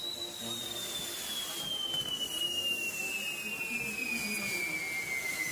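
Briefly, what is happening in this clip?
Castillo pirotécnico fireworks tower burning, a steady hiss and crackle of spraying sparks.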